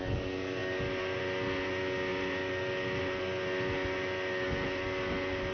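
Motorboat engine running steadily at high speed, with water rushing along the hull and wind noise.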